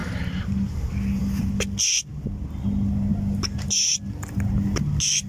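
A phone camera's shutter sound going off three times, short sharp clicks about two seconds apart, over a steady low hum.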